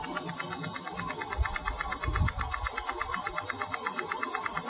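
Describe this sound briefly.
PEMF therapy loop wrapped around a horse's leg joint, pulsing with a rapid, even ticking buzz. A deeper sound from the loop is taken as a sign that the joint is absorbing more energy.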